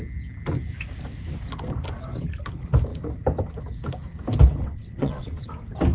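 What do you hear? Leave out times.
A small boat moving through water, with irregular knocks and thumps.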